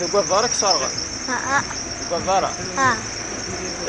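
A boy laughing in short repeated bursts that rise in pitch, over a steady high-pitched hiss.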